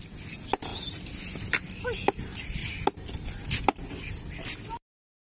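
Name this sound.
fish cleaning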